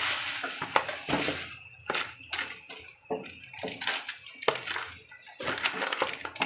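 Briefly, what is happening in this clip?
Pork in soy-sauce broth simmering in a stainless steel pot.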